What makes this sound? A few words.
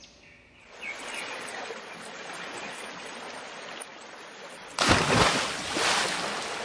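splash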